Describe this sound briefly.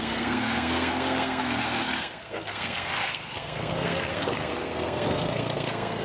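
Scooter engines, a Yamaha Majesty 150 and a Motobi Wilga III, revving hard, rising and falling in pitch again and again, while the tyres squeal and scrub on the asphalt as the scooters drift and spin.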